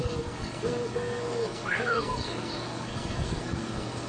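Birds calling: a series of short, low, level notes through the first half, with a few high chirps and one falling whistle around the middle, over a faint steady hum.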